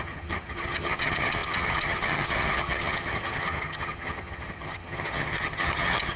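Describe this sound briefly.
Storm noise heard from behind an oil tanker's bridge window.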